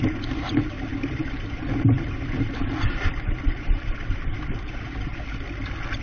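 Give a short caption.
Steady low rumble from inside a tawny owl nest box, with scattered soft knocks and scuffs as the adult owl and her downy chicks shift about on the wood shavings.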